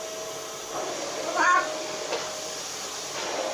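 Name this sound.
parrot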